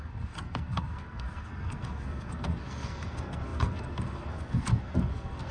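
Scattered light clicks and knocks of a trolling motor's plastic transom clamp bracket and clamp-screw knobs being handled and fastened onto a bow-mount bracket, over a low steady rumble.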